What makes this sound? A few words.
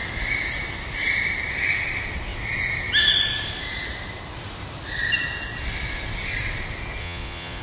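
animal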